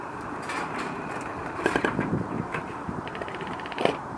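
Steady rustling and handling noise on a body-worn action camera's microphone, with a few soft knocks and, a little past the middle, a short run of fast faint clicks.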